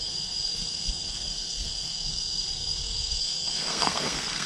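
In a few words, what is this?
clothing rustle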